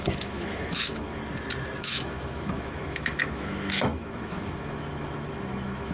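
Hand ratchet worked in short strokes on valve cover bolts, with a few sharp metallic clicks and one louder knock about three and a half seconds in, over a steady low hum.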